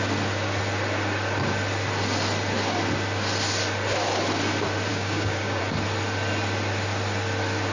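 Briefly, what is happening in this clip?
Canister vacuum cleaner running steadily as its nozzle is worked over a wooden floor, with a steady whine in the noise. There are a few sharp knocks.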